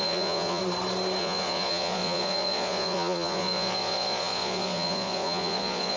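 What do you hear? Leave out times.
Bissell PowerForce Helix upright vacuum running on carpet: a steady motor drone with a constant high whine, its lower hum wavering slightly in pitch as the machine is pushed along.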